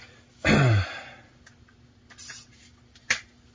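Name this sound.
sigh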